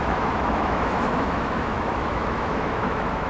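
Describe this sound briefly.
ChME3 shunting diesel locomotive, with its six-cylinder diesel engine, running steadily as it approaches slowly and grows a little louder.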